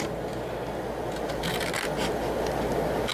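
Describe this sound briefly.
Small scissors snipping short cuts into heavy brown paper: a handful of sharp, separate snips spread through, over a steady background hum.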